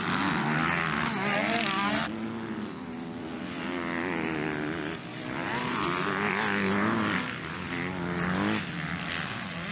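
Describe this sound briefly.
MX2-class (250cc) motocross bike engines revving hard, pitch climbing and dropping repeatedly as riders accelerate, shift and back off over jumps and corners.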